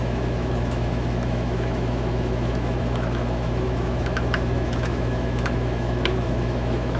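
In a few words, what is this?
hum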